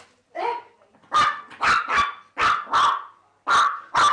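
Chihuahua barking loudly at a shed snake skin: a short lower sound, then a run of seven sharp, high barks.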